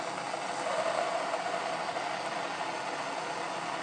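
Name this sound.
blowtorch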